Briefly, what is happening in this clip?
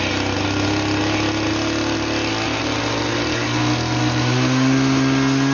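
Small brushcutter-type petrol engine of a drainage-trench digger running at idle.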